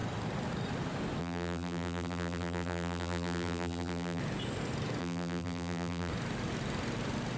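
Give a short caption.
Steady road-traffic noise from a car driving in dense city traffic: engine hum and tyre rumble, with passing vehicles around.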